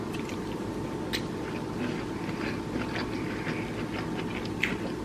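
A person chewing a mouthful of sausage, shrimp and cabbage, with faint soft mouth clicks over a low steady background hum. A metal fork clinks once on the plate near the end.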